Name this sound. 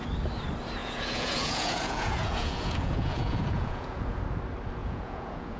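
RC car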